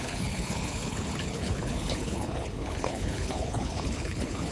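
Steady low rumbling noise of a railway station platform, with a few faint clicks and no clear event standing out.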